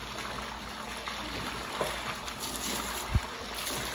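Swimming-pool water sloshing and lapping around a person moving in it, with a small splash about two seconds in and a short low thump a little after three seconds.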